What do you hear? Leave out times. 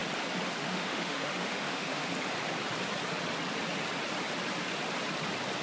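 Steady, even rushing hiss with no distinct events, unchanged throughout.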